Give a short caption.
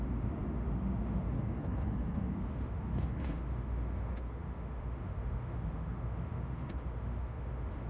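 Northern cardinal nestlings cheeping.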